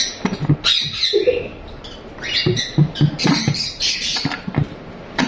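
A brass sliding-bolt latch clicking and knocking as it is worked open on a plywood nest box, with the wooden box door then opened. Short bird chirps and squawks come in among the clicks.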